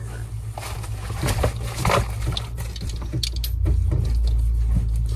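Washcloth rubbed and patted against a wet face: soft rustling with a sharp tap about two seconds in, over a steady low hum.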